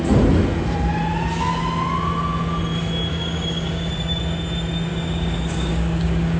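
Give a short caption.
Battery-electric BYD garbage truck running.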